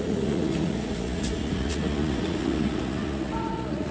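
A tram rolling past close by, heard from inside a standing trolleybus, over a steady low electric hum, with a couple of light clicks partway through.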